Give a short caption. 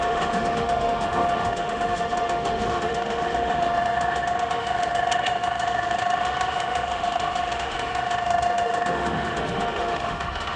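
A small fishing boat's engine running steadily at an even speed, with a constant whine over an uneven low rumble.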